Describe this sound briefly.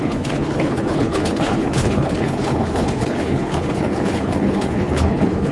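A narrow-gauge passenger train rolling along the track: a steady rumble and hum with irregular clicks and knocks from the wheels over the rails.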